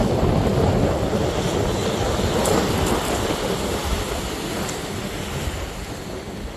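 Surf breaking on a pebble beach, mixed with wind buffeting the microphone, gradually fading out near the end.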